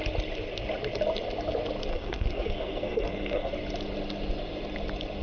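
Underwater ambience: a steady muffled rush of water with many scattered small clicks and bubble pops, and one sharper pop about two and a half seconds in.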